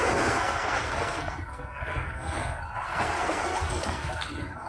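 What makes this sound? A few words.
sea waves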